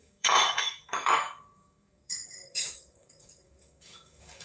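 Metal spoon knocking against ceramic dishes: two loud knocks about half a second apart, the second ringing briefly, then two lighter clinks near the middle, followed by faint small knocks.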